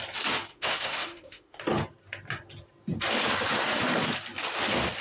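Crinkling of a plastic bag of grated cheese as it is handled: a few short rustles, then a longer stretch of continuous crinkling starting about two and a half seconds in.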